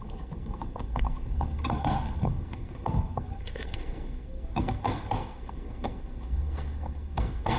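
A screwdriver and a plastic switch wall plate being handled as the plate is fitted over a dimmer and a rocker switch: scattered light clicks and knocks, with two sharp clicks near the end.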